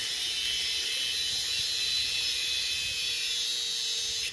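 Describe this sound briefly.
Handheld angle grinder with its disc cutting into a metal pipe: a loud, steady, high hiss.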